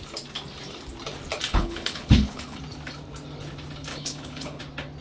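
Water dripping and trickling irregularly from a leaking, defective bathtub waste-and-overflow drain through an opened ceiling, with two dull thumps about two seconds in.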